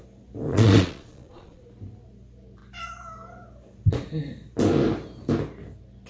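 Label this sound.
cat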